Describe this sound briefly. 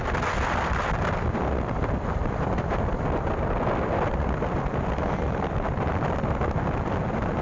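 Wind buffeting the microphone while riding a scooter at road speed: a steady, heavy rushing noise with no pauses.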